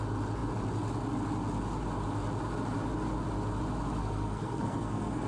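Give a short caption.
Husqvarna Rider R214 TC ride-on mower's 586 cc two-cylinder Loncin engine running steadily under load while its front three-blade deck mulches slightly tall grass.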